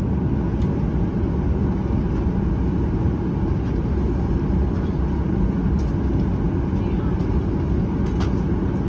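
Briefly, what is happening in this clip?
Boeing 737-800 cabin noise while taxiing, heard from a window seat over the wing: the CFM56-7B turbofan engines give a steady low rumble at taxi power.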